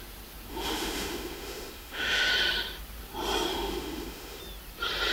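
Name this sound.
breathing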